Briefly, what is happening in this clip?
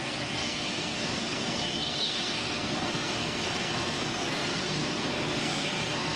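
Steady mechanical running noise of chain-driven live roller conveyors.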